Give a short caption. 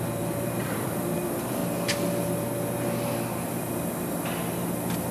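Steady hum of industrial machinery running, holding a few steady tones, with a couple of faint ticks.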